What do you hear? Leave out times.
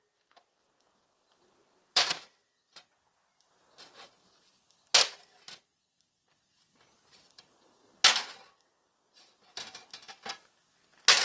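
Cold Steel SR1 Lite folding knife stabbed point-first into a thin steel plate.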